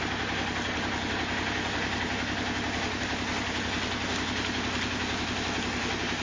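An engine running steadily at an even speed, with a fast low pulsing beat that does not change.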